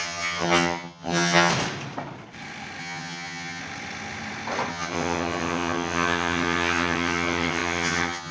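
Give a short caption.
Workshop machinery running with a steady mechanical hum.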